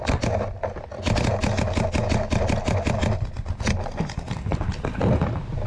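Paintball markers firing in rapid strings of shots, about ten a second, thickest in the first half, over a steady low rumble.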